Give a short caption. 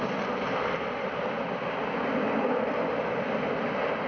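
Jet noise from US Navy Blue Angels F/A-18 Hornets, their F404 turbofan engines running loud and steady throughout.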